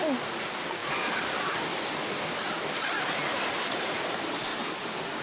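A boy blowing on a smouldering cook fire to rekindle it: three breathy gusts over a steady rushing noise.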